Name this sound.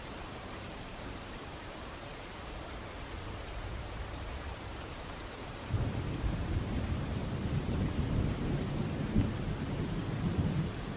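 thunderstorm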